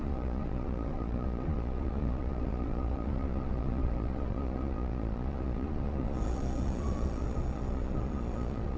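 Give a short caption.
Diesel-electric freight locomotive engine running steadily with an even hum.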